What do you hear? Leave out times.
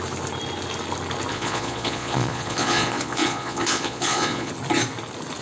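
Mutton gravy simmering and bubbling in a kadai.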